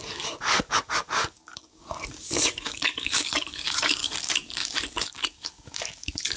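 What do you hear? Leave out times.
Close-miked eating of spicy beef rib soup: slurping broth from a metal bowl and spoon, wet chewing, and small clicks of spoon and bowl.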